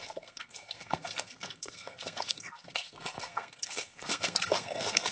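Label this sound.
chewing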